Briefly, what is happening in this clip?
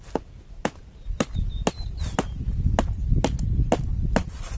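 A knife chopping into the hard rind of a small seed squash.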